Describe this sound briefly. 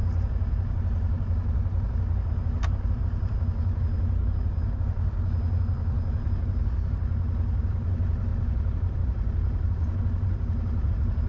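Side-by-side UTV engine idling steadily while the vehicle stands still, a constant low hum.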